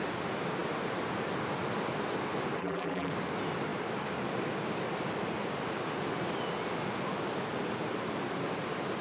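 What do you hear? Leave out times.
Ocean surf breaking and washing up on a beach: a steady, even rush of waves.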